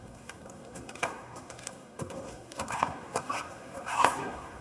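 Factory floor ambience: scattered mechanical clicks and knocks, the sharpest about four seconds in, with faint voices in the background.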